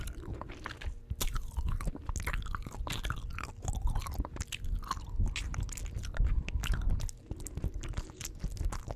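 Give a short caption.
Gum being chewed, with many sharp clicks and smacks at irregular intervals.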